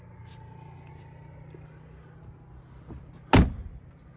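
A steady low hum, then one loud thump about three and a half seconds in.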